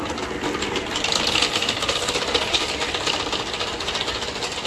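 An engine running steadily with a fast, even rattle.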